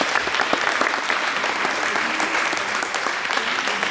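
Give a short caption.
A small group of people applauding steadily, many separate hand claps overlapping.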